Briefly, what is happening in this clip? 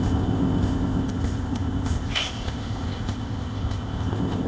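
JCB 3CX backhoe loader's four-cylinder diesel engine running steadily, its low note shifting several times, with a few sharp knocks.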